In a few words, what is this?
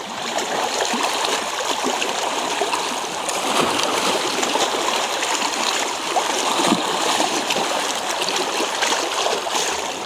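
sea water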